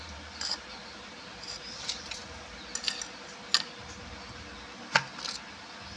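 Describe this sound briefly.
Plastic ice-pop mould being handled: a handful of sharp, separate clicks and knocks as the plastic stick-handles are worked and frozen ice pops are pulled out and set down on a ceramic plate.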